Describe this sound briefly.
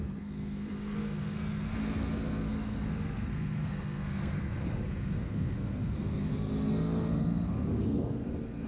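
Aprilia sport motorcycle engine heard onboard at track pace, revving up hard and dropping back several times as the throttle is opened on the straights and eased for the corners, over steady wind rush.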